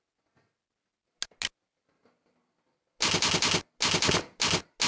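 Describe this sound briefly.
Computer keyboard typing a short file name.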